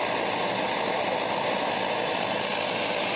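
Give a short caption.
Optimus 111B pressure stove's roarer burner running at full flame: a loud, steady roar.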